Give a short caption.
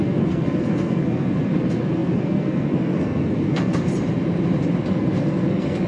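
Steady cabin rumble of an Airbus A321 on the move, its engines and airframe heard from a passenger seat.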